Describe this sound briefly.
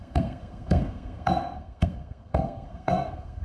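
Metal pestle pounding chillies and garlic in a metal mortar.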